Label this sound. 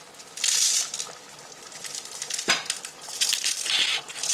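chopping herbs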